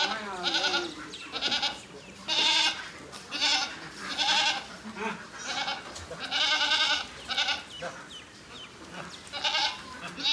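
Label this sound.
goat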